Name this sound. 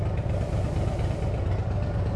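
motorcycle engine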